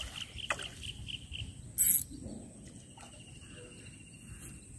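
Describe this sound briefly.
Birds calling in repeated short trills.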